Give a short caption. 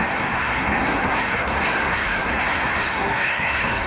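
Express train running past at speed: a loud, steady rush and clatter of coach wheels on the rails.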